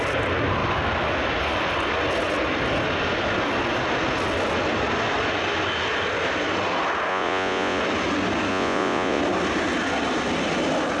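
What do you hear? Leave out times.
Steady, loud jet noise from an F-35B Lightning II's Pratt & Whitney F135 engine and shaft-driven lift fan in STOVL (hover/slow-flight) mode, with the lift-fan doors open.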